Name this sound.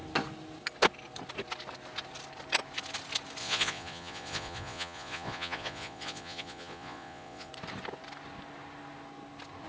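lathe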